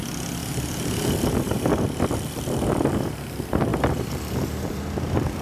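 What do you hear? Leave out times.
Wind buffeting the microphone on a moving motorcycle, gusting irregularly over the steady low hum of the motorcycle's engine.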